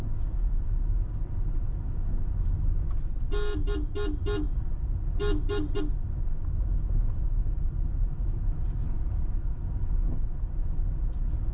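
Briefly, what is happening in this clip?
Car driving on a rough unpaved road, a steady low rumble of engine and tyres.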